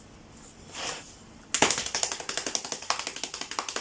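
A small folded paper slip being unfolded by hand: a brief rustle about a second in, then from about two seconds in a fast, continuous run of crisp paper crackles.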